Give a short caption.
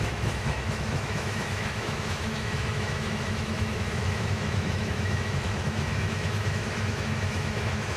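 CSX coal hopper cars rolling past close by: steel wheels clattering over the rail with a steady heavy rumble, and a faint, thin high whine of wheel on rail.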